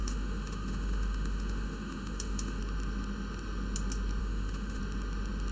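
Steady microphone hiss with a low mains hum, and a few faint clicks of a computer mouse.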